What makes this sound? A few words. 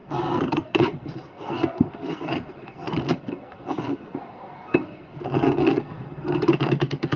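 knife scraping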